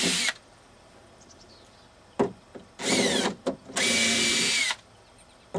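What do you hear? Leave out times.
Cordless screw gun (drill/driver) backing screws out of plywood roof sheathing.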